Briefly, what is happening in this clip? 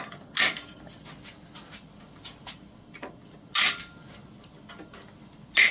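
Metal parts of a rusty 1974 Schwinn LeTour being handled and taken apart by hand: the derailleur, cable fittings and chain give a handful of sharp, isolated clicks and clinks.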